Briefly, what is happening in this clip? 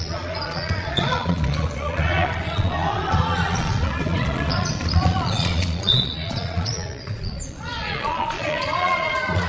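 Basketball game in a gymnasium: a basketball bouncing on the hardwood court as players dribble, with indistinct calls and chatter from players and spectators echoing in the hall.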